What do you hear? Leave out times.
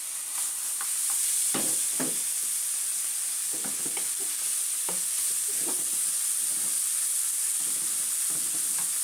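Shrimp with chilies and sliced shallots sizzling in a wok, a steady frying hiss.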